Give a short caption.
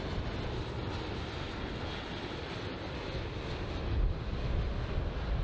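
Airbus A400M military transport's four turboprop engines with eight-bladed propellers on a low pass.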